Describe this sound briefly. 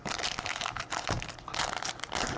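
Plastic wrapper of a baseball card pack being torn open and crinkled.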